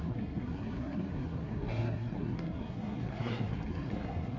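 Wind buffeting the microphone over the steady low rumble of a ship under way at sea, with two brief higher sounds about two seconds and three and a half seconds in, while crew haul on the ropes.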